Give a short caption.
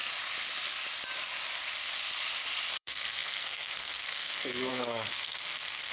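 Peeled eddoe chunks sizzling in hot oil with curry spices.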